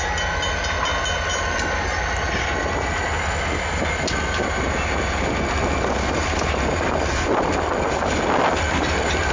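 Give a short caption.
A consist of EMD SD40-series diesel locomotives rolling slowly past, their engines running with a steady deep rumble and a steady whine.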